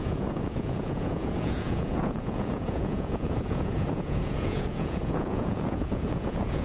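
Steady wind buffeting the microphone on a moving motorbike, over the bike's engine and road noise.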